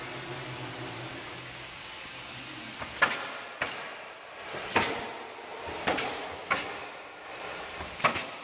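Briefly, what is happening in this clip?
Industrial robot at work on a window frame.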